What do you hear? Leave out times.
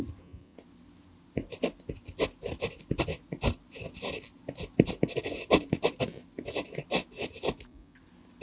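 Pentel PG5 mechanical pencil with an mpingo wood barrel writing on lined paper: the lead scratches in bursts of strokes, with short pauses between words.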